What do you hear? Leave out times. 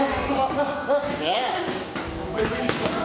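Indistinct chatter of several voices in a large gym, broken by sharp slaps of boxing gloves landing on focus mitts, at irregular intervals.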